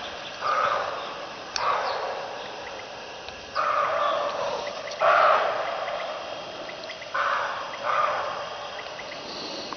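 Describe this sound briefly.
Roe deer barking: about ten short alarm barks at uneven intervals, from more than one animal, with two sharp clicks in between.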